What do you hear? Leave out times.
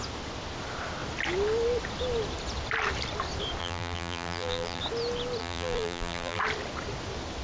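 Birds chirping in a forest.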